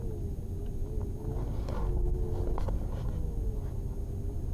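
Lamborghini Gallardo's V10 engine running at low revs in first gear, heard from inside the cabin as a low rumble with a steady hum. The engine note swells about two seconds in and falls back with a sharp click a little before the three-second mark.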